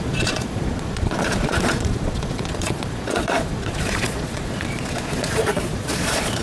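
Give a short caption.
Plastic instant-noodle packets crinkling and being torn open, in two longer stretches, with scattered sharp clicks and knocks earlier on as dry noodle blocks go into an aluminium pot.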